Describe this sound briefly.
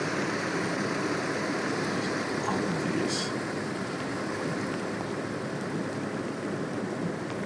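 Steady road noise inside a moving car, tyres hissing on wet pavement.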